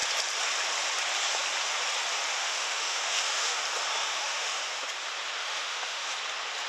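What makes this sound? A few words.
stream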